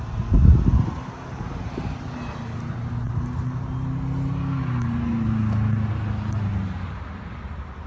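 A vehicle engine passing at low speed: a steady hum that grows louder, then dips slightly in pitch and fades near the end. A brief low rumble, loudest of all, comes just under a second in.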